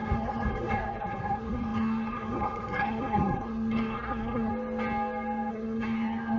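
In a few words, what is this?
church bell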